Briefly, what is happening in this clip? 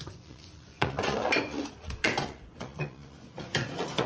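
Kitchen clatter: dishes and items being handled, knocked and set down, with irregular clicks and knocks.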